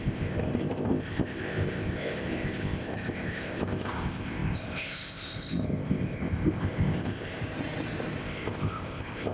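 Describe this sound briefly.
Double-stack intermodal container well cars of a long freight train rolling past close by: a steady loud rumble and clatter of steel wheels on the rails, with thin high wheel squeal coming and going over it.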